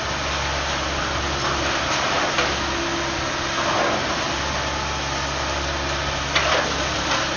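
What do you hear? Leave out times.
Komatsu PC160LC hydraulic excavator's diesel engine running steadily while its demolition pole tears into a wood-frame house, with several sharp cracks and crashes of splintering wood and falling debris at irregular intervals.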